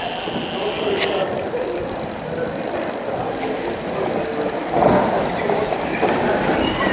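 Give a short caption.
Indistinct voices of people talking at a distance over outdoor ambience.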